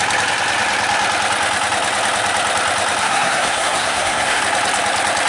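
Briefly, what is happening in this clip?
Single-cylinder diesel engines of two-wheel walking tractors running with a loud, steady clatter.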